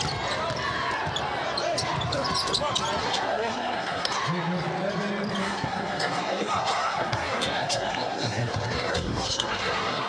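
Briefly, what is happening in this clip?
Basketball being dribbled on a hardwood court, its bounces heard as sharp knocks over the steady chatter of an arena crowd.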